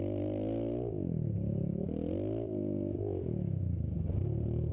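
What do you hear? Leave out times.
Pit bike's small single-cylinder engine revving up and dropping back again and again.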